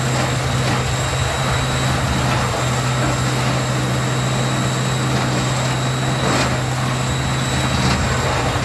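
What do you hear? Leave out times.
A tracked horizontal wood grinder runs steadily under load, its diesel engine holding a constant low drone as it shreds logs and stump wood. Scattered cracks and knocks of wood breaking come through the grinding noise.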